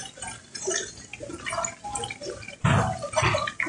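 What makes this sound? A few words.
frying sausage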